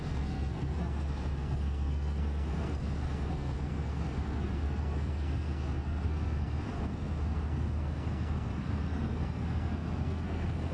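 KRL Commuter Line electric train running along the track: a steady low rumble with a constant deep hum underneath.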